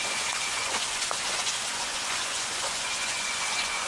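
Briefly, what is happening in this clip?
Water dripping and trickling off a limestone ledge: many small drops falling in a steady haze.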